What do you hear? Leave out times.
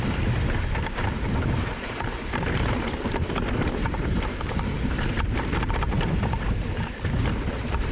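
A mountain bike descending a rough dirt trail: tyres rolling and the bike rattling and knocking over rocks and roots, with wind rushing over the microphone.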